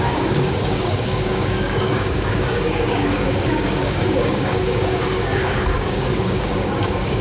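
Puris deep-frying in hot oil in an aluminium kadai: a steady sizzle, with a few faint clicks of the wire strainer against the pan.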